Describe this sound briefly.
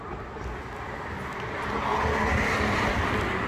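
A car passing by.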